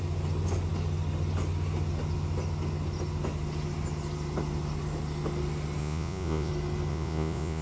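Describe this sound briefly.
Diesel engines of a Pesa 730ML diesel multiple unit running as the train rolls slowly underneath: a steady low drone with a steady higher hum over it.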